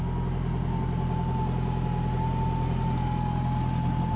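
Off-road 4x4's engine running steadily at idle, with a thin, slightly wavering whine held over it.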